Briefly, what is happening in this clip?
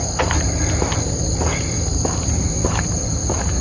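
Steady high-pitched buzzing of insects.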